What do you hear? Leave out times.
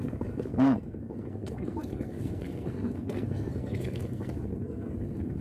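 Steady low rumble of wind on the microphone and small waves lapping against a concrete sea wall, with faint scattered ticks.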